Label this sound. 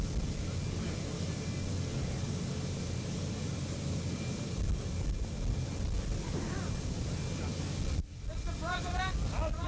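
jet engine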